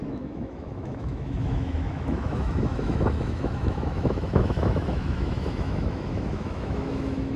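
Steady low rumble of a bulk carrier's machinery as it lies in a canal lock, with wind on the microphone. A few knocks come around the middle and one sharp knock near the end.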